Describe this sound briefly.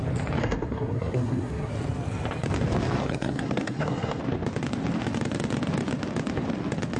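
Aerial fireworks display: shells bursting in a rapid, continuous barrage of bangs and crackles.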